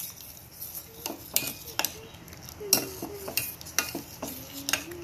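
A metal spoon stirring thick ragi porridge in a stainless steel pot, scraping and clinking against the pot at irregular intervals, over a low steady hum.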